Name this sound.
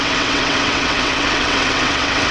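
backhoe engine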